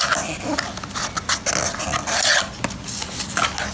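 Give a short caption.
Unboxing handling noise: a clear plastic tape seal being peeled off a cardboard box and the box being opened.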